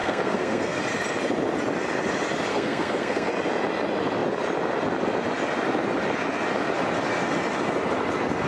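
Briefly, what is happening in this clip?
Double-stack container train's well cars rolling past: a steady rumble and clatter of steel wheels on the rails, with a faint thin squeal from the wheels.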